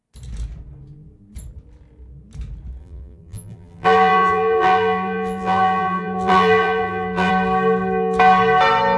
Rue Alphonse Foucault, Senonches, France - Senonches - Église Notre Dame
Senonches (Eure-et-Loir)
Église Notre Dame
volée Tutti - 3 cloches